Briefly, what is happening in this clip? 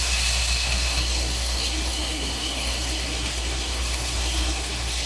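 Electric orbital car polisher with a foam pad running steadily as it buffs car paint.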